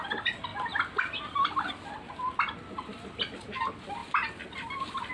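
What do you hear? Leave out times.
A flock of chickens and helmeted guineafowl calling.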